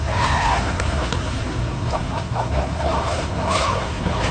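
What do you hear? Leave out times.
Radio-controlled speedboat running on a pond: a high-pitched motor note rising and falling in pitch with the throttle.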